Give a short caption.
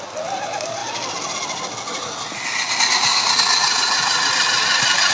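Electric motor and gearbox of an RC rock crawler whining, the pitch rising and falling with the throttle as the truck climbs a dirt slope.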